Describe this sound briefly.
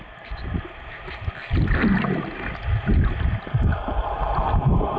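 Muffled water noise picked up by a camera held underwater while swimming: a steady rushing with irregular low thumps throughout.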